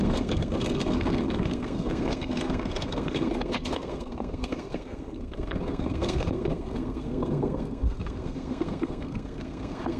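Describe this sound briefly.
Mountain bike riding down a rough downhill trail: tyres crunching over stones and gravel, with the bike rattling and clattering over the bumps.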